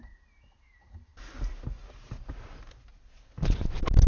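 Hands adjusting a car's exterior side mirror by hand: a few light clicks, then rustling handling noise with small knocks and a loud thump near the end. A bird chirps faintly at first.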